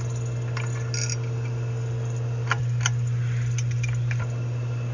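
Air Cool Footprint ceiling fan running, its motor giving a steady hum, with occasional light clicks and clinks.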